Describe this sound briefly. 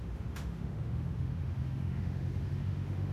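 Street traffic: motorbike and car engines running and passing in a steady low rumble.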